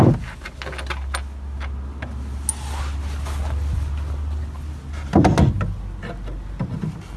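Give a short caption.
Small metal hardware clinking: bolts, washers and nuts being handled and fitted by hand to a wooden folding chair, with scattered clicks and knocks.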